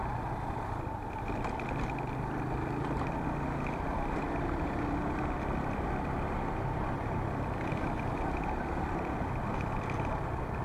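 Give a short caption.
Suzuki GS150 motorcycle's single-cylinder four-stroke engine running steadily at cruising speed, heard under wind and road noise on the rider's microphone.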